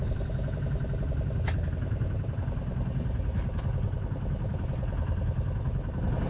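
Boat engine running steadily at a constant pitch, with a couple of faint clicks.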